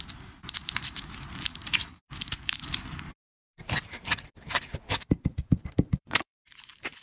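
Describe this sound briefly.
Close-up food-prep sounds in short cuts. Raw shrimp crackles and crunches as it is handled.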